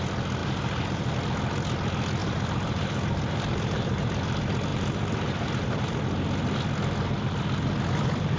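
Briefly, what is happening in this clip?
Class 31 diesel locomotive heard from the coaches behind it, its engine working with a deep, steady note and a high whine.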